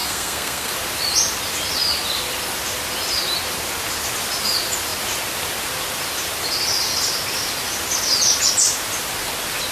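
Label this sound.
birds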